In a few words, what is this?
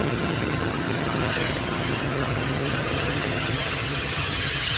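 freight train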